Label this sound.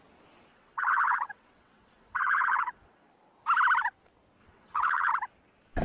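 goose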